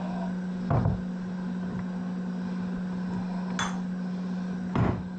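Glass canning jars packed with potato pieces being handled on a wooden board: a few short, sharp knocks and clinks, a double one about a second in and the loudest about five seconds in, over a steady low hum.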